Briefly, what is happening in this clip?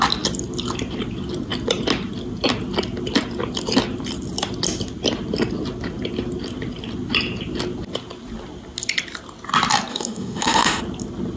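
A person crunching and chewing a chunk of dry white clay.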